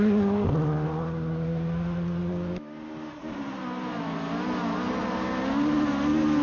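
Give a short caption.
Rally cars at full speed on a gravel stage, one after another, engines revving hard and rising and falling in pitch through gear changes.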